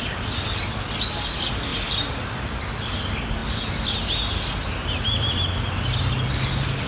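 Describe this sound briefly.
Background birdsong: many small birds chirping and calling throughout, over a steady low hum.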